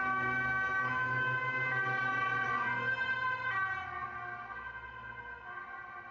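Emergency vehicle siren passing by, stepping back and forth between two pitches. It is loud at first and fades away over the second half.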